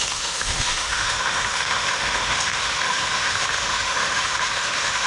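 Raw mutton pieces sizzling as they go into hot oil with browned onions: a steady frying hiss with many small crackles, and a low thump about half a second in.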